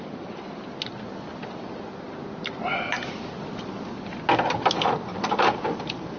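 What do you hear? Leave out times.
Eating utensils clinking against dishes during a meal.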